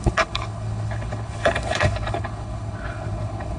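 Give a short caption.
Keys jingling and clicking at the ignition.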